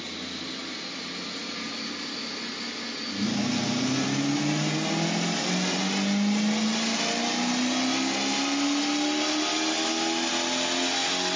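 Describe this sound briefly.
4.0-litre V8 of a 1995 BMW E34 540i/6 on a chassis dyno, breathing through an exhaust with no catalysts or resonators, a 2.25-inch X-pipe and a Supersprint muffler. It runs steadily at light load.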